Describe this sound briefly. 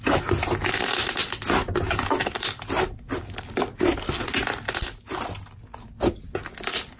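Fluffy clay slime being squished, kneaded and stretched by hand, squelching in irregular bursts with many small crackling bubble pops.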